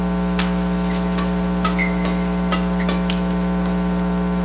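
Steady electrical mains hum with a stack of buzzing overtones on the broadcast sound, with faint scattered clicks and a brief high squeak about two seconds in.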